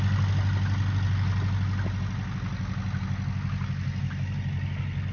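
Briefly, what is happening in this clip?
Engine of a small vintage tractor running at a steady pace as it tows a loaded trailer past.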